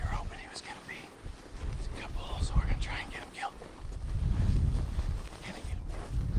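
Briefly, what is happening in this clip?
Hushed, whispered talk between hunters, with wind gusting on the microphone.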